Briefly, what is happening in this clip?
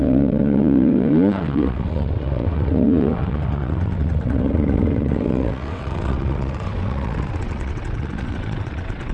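The two-stroke engine of a KTM 300 EXC enduro motorcycle being ridden off-road. Its pitch rises and falls again and again with the throttle.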